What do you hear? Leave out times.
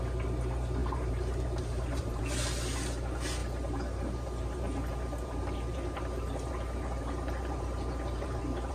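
Aquarium water bubbling and trickling from the tanks' filtration over a steady low hum.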